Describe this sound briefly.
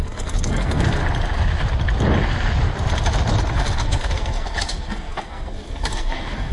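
Mountain bike ridden on a gravel and dirt trail, heard from a handlebar camera: the rear freehub ticking and the bike rattling over stones.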